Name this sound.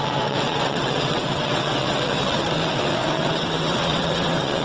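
tractor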